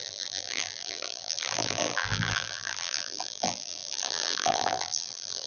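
Scattered light clicks and clinks of kitchen utensils being handled: a spoon in a glass ghee jar and steel vessels, with a soft thump about two seconds in and a sharper clink near the end.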